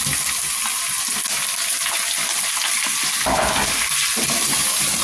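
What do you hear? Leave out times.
Potatoes frying in hot oil in a pot of stew.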